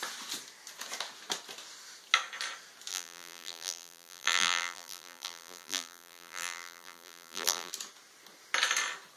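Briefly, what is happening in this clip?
Cardboard box and plastic packaging being handled: irregular rustling, crinkling and light knocks.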